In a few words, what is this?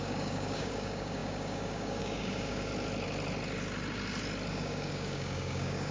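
engine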